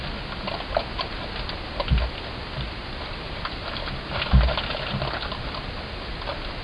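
A badger scratching and tugging at cloth bedding on a swing seat: faint rustling and scraping with small clicks, busiest about four seconds in, and soft low thumps about every two and a half seconds.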